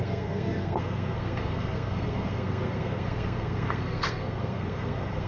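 Steady room hum of a small restaurant, with two short light clicks about half a second in and near four seconds in.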